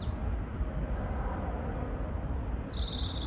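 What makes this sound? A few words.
jet airliner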